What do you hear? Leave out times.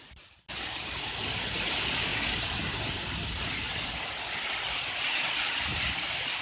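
Cyclone-force wind and heavy rain: a steady rushing hiss of driving rain over a low rumble of wind buffeting the microphone.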